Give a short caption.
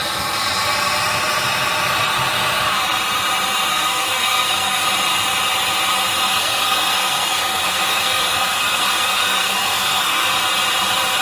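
SR U class 2-6-0 steam locomotive 31806 hissing steam steadily as it moves slowly along the track.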